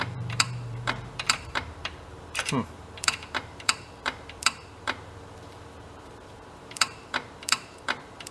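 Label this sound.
relay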